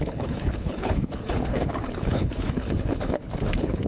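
Wind rushing over the microphone while a mountain bike descends a rocky trail, its tyres and frame rattling and knocking continually over loose stones.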